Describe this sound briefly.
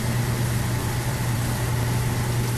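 Steady low mechanical hum with a faint hiss, unchanging throughout: background noise of the room.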